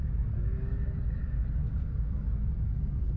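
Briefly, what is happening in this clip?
Steady low rumble of a bus's engine and running gear heard from inside the passenger cabin.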